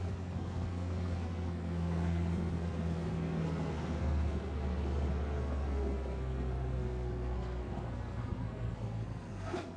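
A small motor skiff's engine running steadily under way, with water and wind rushing past the hull. The engine note shifts about three and a half seconds in and falls in pitch in the second half as the boat slows.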